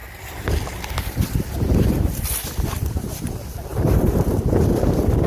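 Wind buffeting the microphone in uneven gusts, a low rumble that swells about two seconds in and again over the last two seconds.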